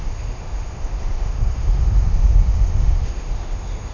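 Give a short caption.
Steady outdoor background noise with a low, fluctuating rumble and faint scattered ticks; no distinct event stands out.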